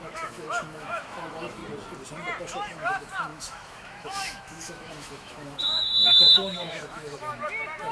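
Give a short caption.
Scattered shouts and talk of players and spectators across an open pitch.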